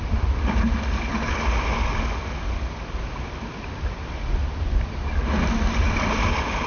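Choppy water washing and splashing against a rocky shore, swelling about half a second in and again around five and a half seconds in. Under it, a fluttering low rumble of wind on the microphone.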